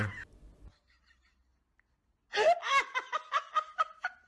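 A man laughing hard: loud, high-pitched bursts of laughter in quick succession, about five a second, starting suddenly after a brief silence.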